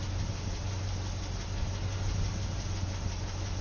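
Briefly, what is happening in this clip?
A 1976 Chevy Blazer's engine idling steadily.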